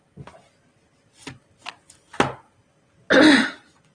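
A few faint small sounds, then a single loud cough about three seconds in, lasting about half a second.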